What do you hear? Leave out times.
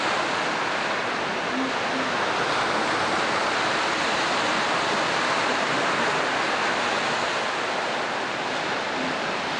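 Ocean surf breaking and washing ashore.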